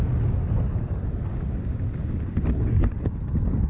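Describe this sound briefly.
Wind buffeting the microphone of a camera moving fast along a dirt trail: a steady low rushing noise.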